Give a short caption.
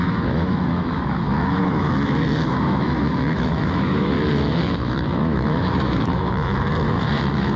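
Racing quad engines, Yamaha YFZ450R single-cylinder four-strokes, revving hard with the pitch rising and falling as they accelerate, shift and back off, several running at once.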